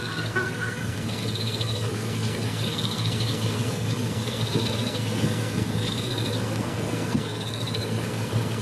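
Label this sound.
animal call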